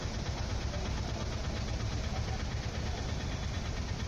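A motor vehicle engine running steadily, with a low rumble under general traffic noise on a flooded, rain-soaked street.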